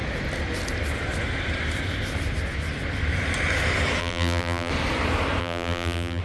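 Steady low rumble of street traffic, with a higher hiss that fades out about six seconds in.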